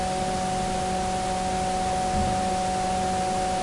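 Steady hum made of several constant tones under a faint hiss: the recording's background noise, with no other sound.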